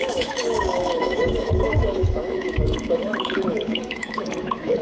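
Liquid poured from a ceramic bowl through a plastic funnel into a glass bottle, trickling and dripping unevenly, with a few low bumps about two to three seconds in.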